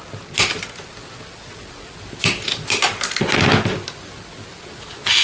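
Sharp clicks and taps of small tools and parts on a cutting mat during soldering work on a slot-car brake-light LED board: one click about half a second in and a cluster of taps around two and a half to three and a half seconds in. Near the end a loud steady hiss lasts about half a second.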